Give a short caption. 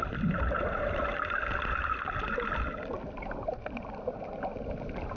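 Muffled underwater sound from a camera held below the surface while snorkeling: gurgling and sloshing water with a low rumble.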